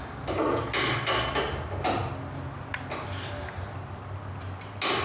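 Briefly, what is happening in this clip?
Hand tools clicking and scraping on a golf cart's metal steering column and shaft as a fitting at its top is tightened.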